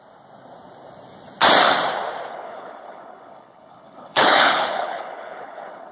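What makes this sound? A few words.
rifle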